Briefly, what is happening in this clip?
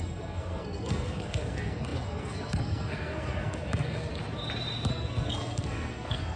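Indoor volleyball play in a large, echoing sports hall: players calling and shouting, the ball slapped by hands in sharp smacks scattered through, and sneakers squeaking briefly on the hardwood court.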